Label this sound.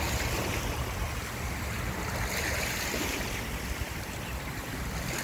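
waves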